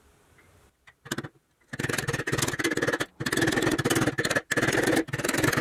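A white stick scraped rapidly back and forth against the painted pressed-steel body of a toy truck, in four runs of scraping with short breaks, after a couple of light taps.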